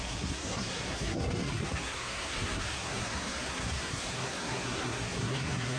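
Outdoor crowd ambience: people talking in the background while wind buffets the microphone in uneven gusts, the strongest about a second in. A low steady hum comes in near the end.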